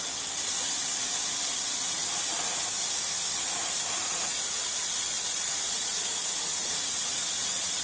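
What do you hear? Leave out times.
A few light clicks and knocks as a bandsaw fence is set.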